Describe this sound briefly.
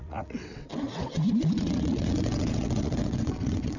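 A Lada's carbureted four-cylinder engine.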